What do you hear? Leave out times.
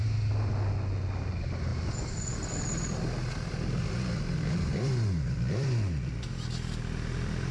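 BMW motorcycle engine running under way, with a steady rush of wind noise.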